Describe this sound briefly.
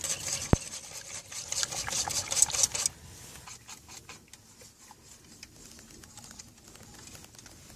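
Metal spoon stirring and scraping thick sour cream porridge in a stainless steel pot, in quick strokes.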